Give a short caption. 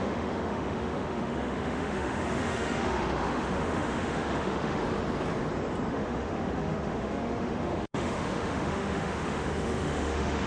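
Road traffic: cars passing one after another over a steady rumble.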